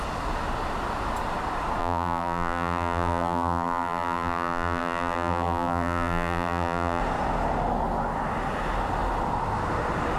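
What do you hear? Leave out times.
Steady road noise of a moving car, an even rumble with the sound of surrounding traffic mixed in.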